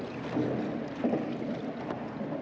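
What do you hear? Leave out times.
Water sloshing and slapping against the hull of a plastic sit-on-top kayak, in irregular surges, with a few light knocks.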